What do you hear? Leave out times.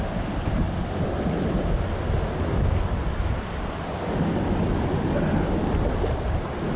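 Steady rush of water from a dam spillway, with wind buffeting the microphone in uneven low gusts.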